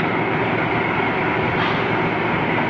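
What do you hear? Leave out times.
Engine lathe running steadily: a dense mechanical drone from its gearing and spindle, with several steady tones.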